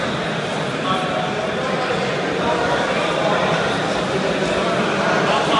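Indistinct voices over a steady background murmur of hall noise.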